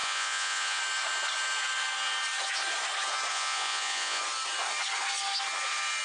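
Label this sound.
pressure washer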